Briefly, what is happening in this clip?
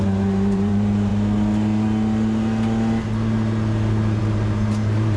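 BMW E30 320i's straight-six engine heard from inside the cabin as the car pulls away from a pit stop.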